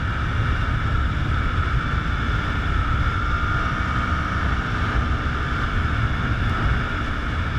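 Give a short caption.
Motorcycle riding at speed, heard from an onboard camera: a steady rush of wind over the microphone, with the engine note underneath rising and falling in pitch as the throttle changes.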